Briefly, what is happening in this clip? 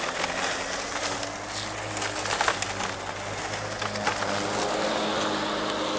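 RYOBI 40V HP Whisper Series 21-inch battery mower (RY401021) cutting through thick, thigh-high weeds and grass: its brushless blade motor hums while stems crackle and tick against the deck.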